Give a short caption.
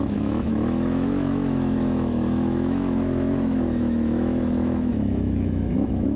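Off-road vehicle engine running under throttle, its pitch rising and falling again and again as the throttle opens and closes.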